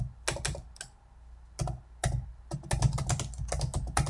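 Computer keyboard being typed on: a few spaced keystrokes, then a quicker run of keys in the last second or so.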